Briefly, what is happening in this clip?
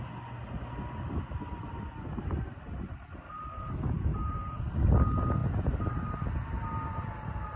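Hyundai HL955 wheel loader running and driving.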